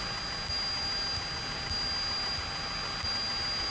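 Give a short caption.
Cessna 210 in flight heard faintly through the aircraft's audio panel: a low engine drone under a steady high-pitched whine.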